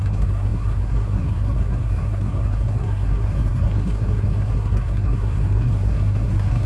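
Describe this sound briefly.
Steady low rumble of a car, heard from inside the cabin.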